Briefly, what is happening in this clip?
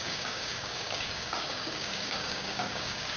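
A metal spoon stirring a liquid sauce in a ceramic bowl, with frequent small clinks and scrapes against the bowl over a steady hiss.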